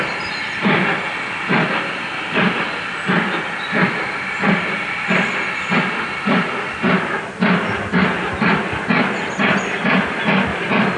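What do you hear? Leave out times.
Great Western Manor-class 4-6-0 steam locomotive working hard as it pulls away with its train.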